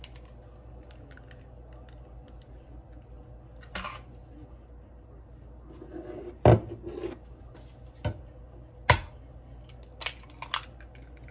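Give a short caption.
Two eggs being cracked on the rim of a plastic microwave egg poacher and broken open. There are sharp knocks and shell crackles scattered through.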